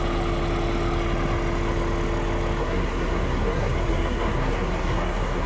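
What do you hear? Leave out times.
Heavy diesel engine of earthmoving machinery running steadily.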